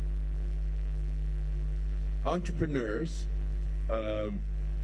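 Loud, steady electrical mains hum, a low drone with many evenly spaced overtones, running unchanged under a brief pause in the talk.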